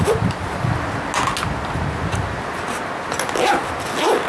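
Handling of a cordura bag: fabric rustling as a small folding knife is slid into an inside pocket, with one sharp click about a second in and two short scuffs near the end as the flap is pressed down.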